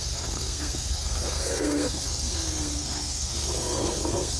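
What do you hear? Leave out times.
Steady outdoor ambience.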